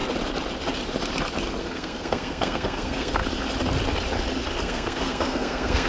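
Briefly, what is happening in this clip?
A mountain bike riding a dirt trail: wind rushing over the camera's microphone with tyre and frame rattle and scattered knocks.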